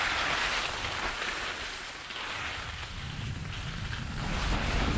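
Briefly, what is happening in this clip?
Skis hissing and scraping over packed snow during a downhill run, with wind buffeting the microphone.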